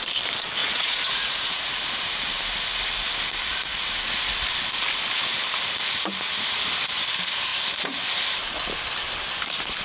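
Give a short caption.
Food frying in butter in a cast-iron pan over a campfire.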